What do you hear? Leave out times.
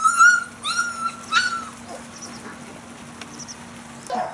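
Month-old German Shepherd puppies yipping and whimpering in short, high calls, many in quick succession.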